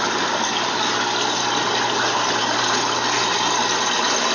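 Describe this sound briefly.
Water from an aquarium hang-on-back filter spilling steadily back into the tank as a continuous splashing trickle.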